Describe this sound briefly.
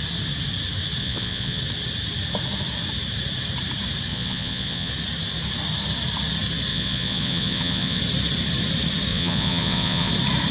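Outdoor ambience.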